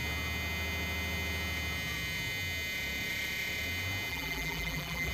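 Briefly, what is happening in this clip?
School bus engine running with the throttle held up a little to build air pressure, its note shifting a few times. Over it the steady, high low-air warning buzzer sounds throughout, the sign that the air tanks are still below about 60 psi.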